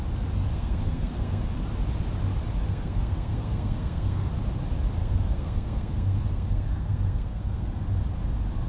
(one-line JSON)
{"title": "Tempelhofer Feld, Berlin - Wind in Robinia bush, drone of sound system", "date": "2019-06-15 18:20:00", "description": "behind a big Robinia bush, fresh wind, distant sound system drone, annoying since it can be heard often these days\n(Sony PCM D50, DPA4060)", "latitude": "52.48", "longitude": "13.41", "altitude": "49", "timezone": "Europe/Berlin"}